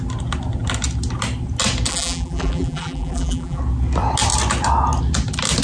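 Close-miked eating: irregular wet mouth clicks and smacks of chewing, a few each second.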